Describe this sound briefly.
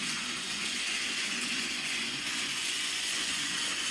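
Battery-powered Tomy toy train engine running laps of plastic track, its small motor and gears whirring steadily with the rattle of its wheels and the coach and truck behind it on the rails.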